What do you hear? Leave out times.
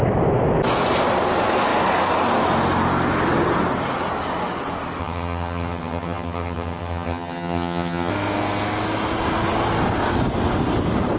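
Car driving along a highway: steady road and wind noise, with engine sounds swelling and fading several times as the car and the traffic around it speed up and pass.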